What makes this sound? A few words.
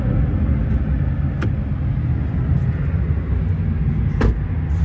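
car door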